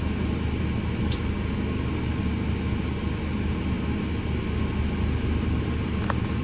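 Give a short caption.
Steady low drone of an onboard generator running while it charges an EdoStory NBoost 1500 power station at about 1,500 watts, with the power station's cooling fan running.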